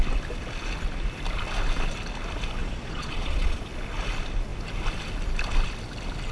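Water splashing as a hooked fish thrashes at the surface close by, in a few brief louder splashes over a low steady rumble on the microphone.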